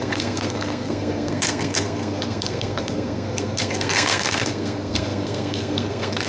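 Small plastic bag of resin cabochons crinkling in the hands as the pieces are put back into it, in short scattered bursts, with two sharp clicks about two seconds in.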